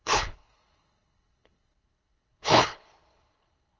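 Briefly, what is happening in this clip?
Animal snorting, a sharp blow of air through the nostrils.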